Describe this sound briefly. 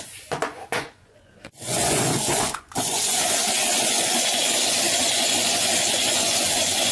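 The small geared motor of a remote-control toy poop whirring as the toy drives around.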